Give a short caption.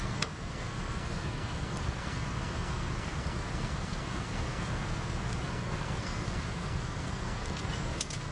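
Tow truck engine idling with a steady deep rumble, under a hiss of falling rain, with a few light clicks.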